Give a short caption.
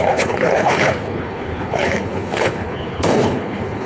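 A rubber balloon rubbing as it is squeezed hard in the arms, several short scraping noises.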